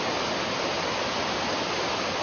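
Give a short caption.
Waterfall.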